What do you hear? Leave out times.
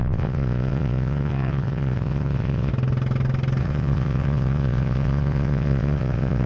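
Go-kart engine running hard, heard from the driver's seat.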